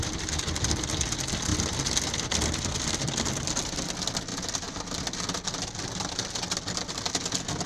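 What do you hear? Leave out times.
Automatic car wash water jets spraying the windshield and body of the cab, heard from inside the vehicle as a steady rushing, pattering noise.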